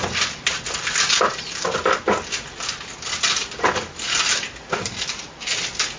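A small knife cutting through a handful of fresh spinach leaves and stems held in the hand, a run of crisp, crunchy cuts coming at irregular intervals several times a second.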